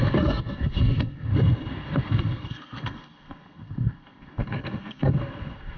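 Wind buffeting the microphone in irregular low rumbles, with a few sharp knocks, the loudest near the start and about five seconds in.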